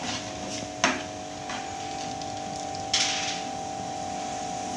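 A metal spoon knocking and scraping against an aluminium saucepan of noodles being stirred on a gas stove: a sharp clink about a second in and a short scrape around three seconds in, with a few lighter taps, over a steady faint hum.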